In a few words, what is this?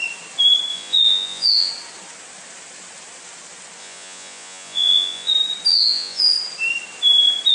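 seedeater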